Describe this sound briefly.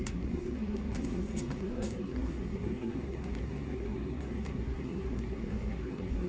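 Cabin noise inside an Airbus A320-family airliner taxiing slowly: a steady engine and air-system hum with two held tones over a low rumble, scattered small clicks, and murmured voices.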